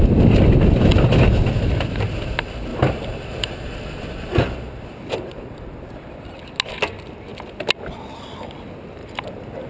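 Alpine coaster sled running on its rail with wind on the microphone: a loud rushing rumble that dies down about one and a half seconds in as the sled slows, then several sharp clacks and knocks from the sled on the track.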